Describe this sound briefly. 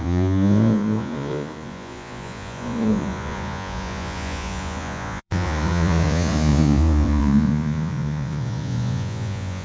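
Ferrari Roma's twin-turbo V8 revving and accelerating, its note rising in pitch several times.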